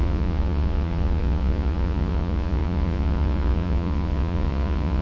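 Steady low rumble inside a transit bus with its engine running, under a faint, even high hum.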